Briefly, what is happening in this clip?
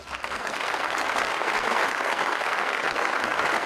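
Audience applauding.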